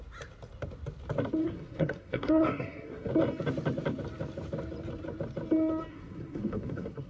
Soundscapes > Nature
Piano inside a abalone shell 06/28/2023
experiment, field-recordings, outdoors, piano, prepered